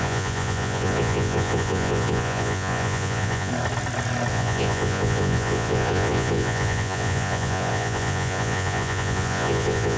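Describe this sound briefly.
Electric stand mixer running steadily.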